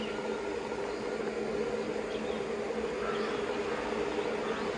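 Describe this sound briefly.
Steady multi-tone hum of a pair of WAG 7 electric locomotives approaching with a container freight train.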